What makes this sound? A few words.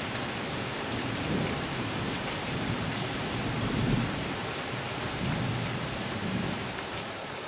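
thunderstorm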